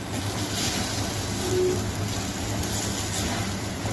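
Soybeans and masala sizzling in an earthenware pot while a wooden spatula stirs them, with a few soft scrapes against the clay.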